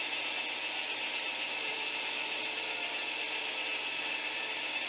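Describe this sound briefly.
Metal lathe running steadily while its tool bit turns down a wooden dowel pin, shaving wood off as it cuts, with a constant high whine over the cutting noise.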